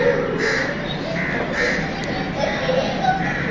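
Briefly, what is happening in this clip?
Birds cawing repeatedly, a string of about eight short, harsh calls.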